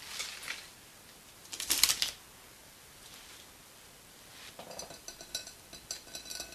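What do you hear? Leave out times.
Cut flowers being handled and worked into an arrangement.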